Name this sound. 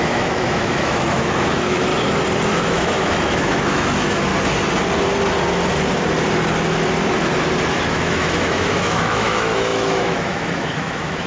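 train horn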